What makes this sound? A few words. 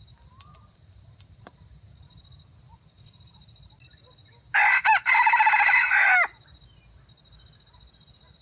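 rooster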